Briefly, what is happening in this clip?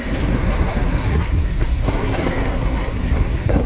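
Mountain bike descending a dirt downhill trail at speed: steady wind rush on an action-camera microphone, with tyre noise on the dirt and the bike rattling over bumps.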